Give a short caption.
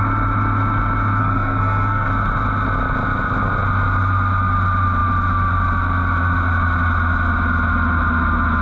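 Motorcycle engine running steadily at road speed under a haze of wind and road noise.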